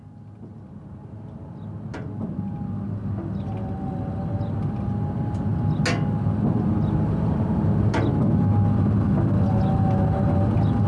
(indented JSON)
{
  "title": "2HHF+2F الوردة، Bahreïn - Extracteur de Pétrole Schlumberger",
  "date": "2021-05-31 15:30:00",
  "description": "Dans le désert du bargain en direction du \"Three of Life\" le paysage de champ pétrolifère voit défiler une succession d'extracteurs. ici le \"Schlumberger\".",
  "latitude": "26.03",
  "longitude": "50.57",
  "altitude": "33",
  "timezone": "Asia/Bahrain"
}